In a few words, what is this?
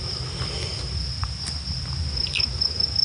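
insects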